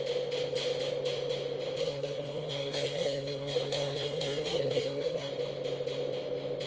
Interior Windmill, Zoom H6 with piezo…